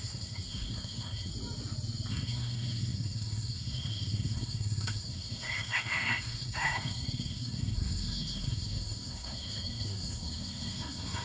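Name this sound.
insects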